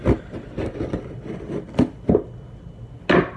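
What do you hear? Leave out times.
Cardboard shipping box being worked open by hand: a handful of short, sharp scrapes and knocks.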